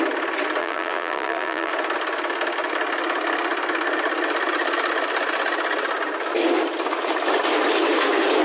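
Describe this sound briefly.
Diesel engines of a JCB backhoe loader and a farm tractor running, with scattered sharp knocks and clatters.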